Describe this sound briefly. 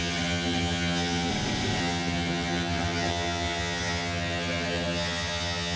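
Steady loud machinery noise with several high whining tones that come and go.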